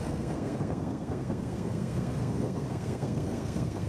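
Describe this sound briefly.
Steady wind rush buffeting a phone's microphone on a moving motorcycle, mixed with the motorcycle's running engine and road noise.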